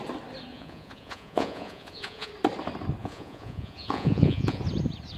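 Tennis balls struck by rackets in a clay-court rally: sharp pops about a second and a half apart. From about three and a half seconds in there is a louder burst of low rumbling noise.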